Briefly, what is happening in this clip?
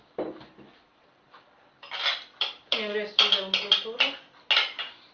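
A spoon scraping and clinking over and over against a glazed ceramic bowl as thick filling is scooped out of it.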